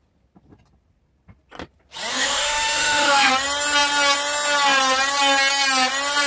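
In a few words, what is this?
oscillating multi-tool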